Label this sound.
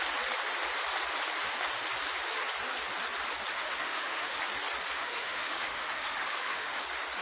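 audience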